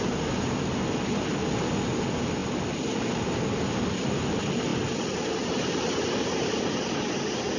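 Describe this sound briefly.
Steady drone of a light propeller plane's engine and rushing air, heard from inside the cabin on the approach to landing.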